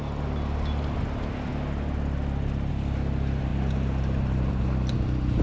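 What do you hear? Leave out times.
Ride noise from a bicycle on a paved path: a steady low rumble of tyres and wind on the camera microphone.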